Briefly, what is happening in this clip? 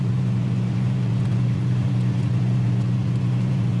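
Light sightseeing aircraft's piston engine and propeller droning steadily, heard from inside the cabin, with a constant rush of air noise over it.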